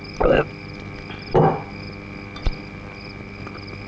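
A man gulping down a drink, with a few short swallowing sounds, the loudest about one and a half seconds in. Behind it runs a steady high chirring of night insects.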